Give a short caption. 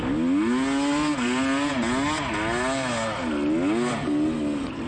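Yamaha YZ250 two-stroke single-cylinder dirt bike engine revving hard, its pitch climbing and falling back again and again as it is ridden through an off-road enduro test, over a steady rough noise.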